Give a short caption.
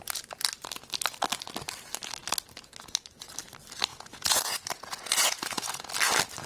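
Trading card pack wrapper crinkling and tearing, with cardboard trading cards being handled and shuffled, in irregular bursts of sharp crackles and rustles.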